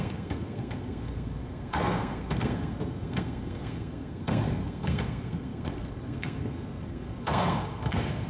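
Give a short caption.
A rope of hand-pulled noodle dough being stretched, swung and slapped down onto a steel-topped worktable.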